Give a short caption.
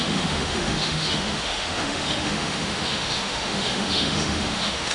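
Steady rain falling on tree leaves, with small birds chirping over it in quick runs of short high notes throughout.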